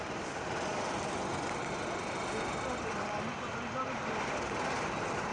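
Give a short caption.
Inside an Ashok Leyland Stag minibus moving through traffic: its engine running under road noise, with people talking.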